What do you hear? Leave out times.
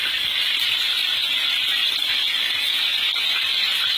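Goat meat and spice paste sizzling in a hot wok as it is stirred, a steady hiss.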